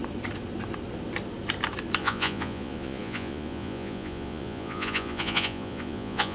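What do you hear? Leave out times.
Computer keyboard typing: faint, irregular keystroke clicks in quick runs.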